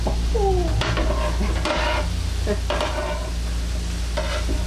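Metal spatulas scraping and turning sliced onions and peppers on the hot plate of a Blackstone E-Series electric tabletop griddle, with a steady sizzle of frying underneath. Sharp scrapes come about once a second.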